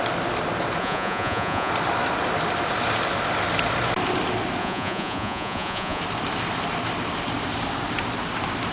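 A fully involved house fire burning with a dense, rain-like crackling hiss, over the steady running of a fire truck's engine. The mix shifts abruptly about four seconds in.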